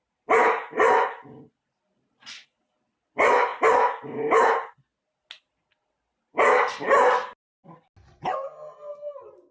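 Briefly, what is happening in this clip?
Beagle barking. A few short, spaced barks come first.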